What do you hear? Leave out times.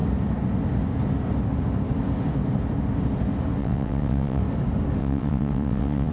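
Steady low rumble of a DB class 633 PESA Link diesel multiple unit travelling along the line, heard from inside the passenger compartment.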